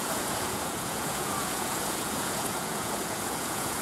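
Steady background hiss of open-air ambience with faint, indistinct distant voices; no distinct event.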